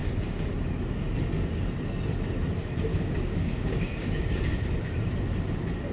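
New York City Subway 7 train running between stations, heard from inside the car: a steady rumble of wheels on rail and running gear, with a faint steady whine above it.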